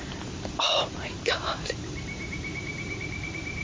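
A short whisper from the woman filming, about a second in, over a quiet background. Two faint ticks follow, and a faint steady high-pitched tone runs through the second half.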